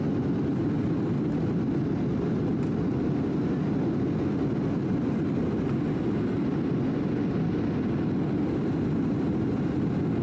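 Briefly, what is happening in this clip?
Steady in-cabin noise of a Boeing 737-700 in flight: the CFM56 engines and rushing airflow as heard from a window seat, a deep, even rumble that does not change.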